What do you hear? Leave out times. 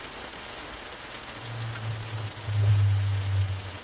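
Soft, even bubbling and hiss of liquid simmering in a wok.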